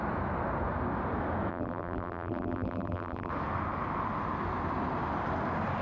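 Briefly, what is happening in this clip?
Jet airliner engines running, a steady rushing noise that swells and eases slowly.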